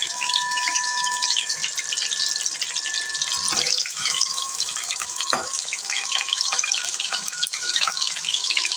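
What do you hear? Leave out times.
Battered chicken pakoras deep-frying in hot oil in a kadai: a steady crackling sizzle full of fine pops.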